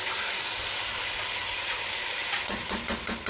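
Chicken and vegetable stir-fry sizzling in a hot non-stick pan just after vinegar goes in. In the last second and a half a spatula stirs the food, giving a rapid run of about ten knocks against the pan.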